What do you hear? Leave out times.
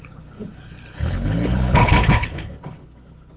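Sherp 6x6 all-terrain vehicle's diesel engine idling.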